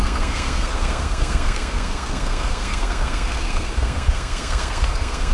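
A kayak being paddled across choppy water: paddle strokes and water splashing and lapping, under a steady, fluctuating low rumble of wind on the microphone.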